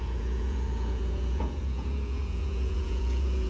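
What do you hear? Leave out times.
Sunward SWE210 excavator's diesel engine and hydraulics running steadily under load as it digs and swings.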